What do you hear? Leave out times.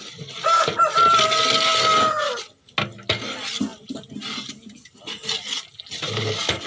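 Long-handled ladle stirring thick curry in a large metal pot, scraping and sloshing unevenly.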